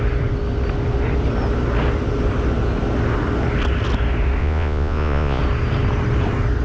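Wind rushing and buffeting over an action camera's built-in microphone at about 90 km/h, over the steady drone of a Yamaha NMAX scooter's engine and drivetrain at speed.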